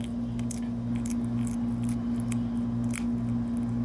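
Bearded dragon chewing a live feeder insect: irregular, small crisp clicks, over a steady low hum.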